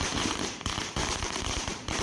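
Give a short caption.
Firecrackers going off on a street.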